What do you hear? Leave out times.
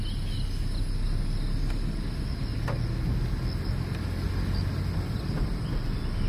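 Forest insects, crickets among them, chirping and buzzing.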